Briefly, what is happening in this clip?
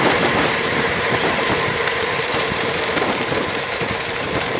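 Bicycle freewheeling fast down a steep tarmac lane without braking: a steady rush of wind over the microphone with tyre noise on the road.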